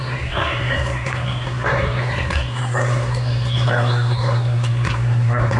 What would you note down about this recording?
Summer evening, wlking in the forest near village, ambience, (Sony PCM D50, Primo EM172)